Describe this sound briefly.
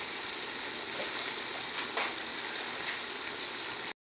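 Pot of scotch bonnet peppers simmering in oil and vinegar: a steady sizzling hiss.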